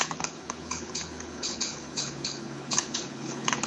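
Light, irregular clicking of a computer keyboard and mouse, a string of faint clicks over a low hum.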